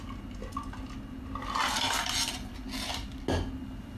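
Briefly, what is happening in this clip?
Household handling noise: short scraping sounds and two sharp knocks, over a faint steady low hum.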